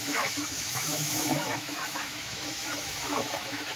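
Mint and coriander leaves sizzling in hot ghee and oil in a large biryani cooking pot, a steady hiss with steam rising, while a long metal ladle stirs them.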